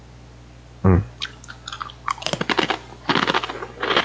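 Close-miked chewing of a crunchy snack: a run of irregular crunches that comes thicker in the last second and a half.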